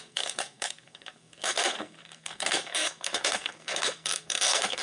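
Irregular plastic clicks and knocks from a Jurassic World Tyrannosaurus rex toy being handled close to the microphone, getting busier toward the end. No roar comes: the toy's battery is dead.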